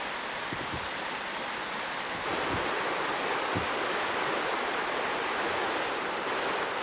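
River water rushing over shallow rapids, a steady wash of noise that gets louder about two seconds in. A few soft low thumps sound under it.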